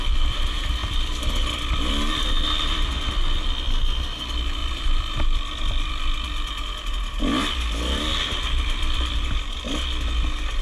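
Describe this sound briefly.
Small dirt bike engine running while ridden, its revs rising and falling.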